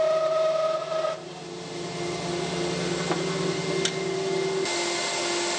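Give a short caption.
A bandsaw running with a steady whine as it rips maple boards into strips, with a dust extractor running alongside.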